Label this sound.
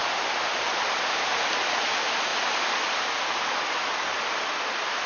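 road traffic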